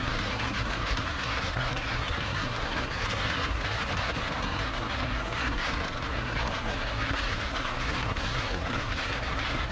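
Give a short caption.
Steady road and wind noise of a car cruising on a freeway, an even rush with no changes.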